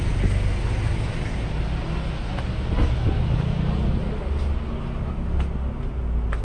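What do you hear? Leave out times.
Street traffic.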